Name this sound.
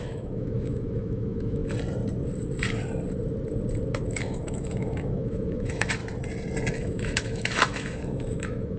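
plastic wrapping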